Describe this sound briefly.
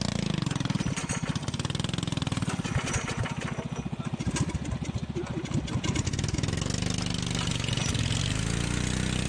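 Go-kart engine heard close up from on board.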